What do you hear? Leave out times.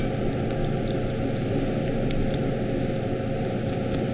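A silicone spatula folding whipped cream into pastry cream in a stainless steel bowl.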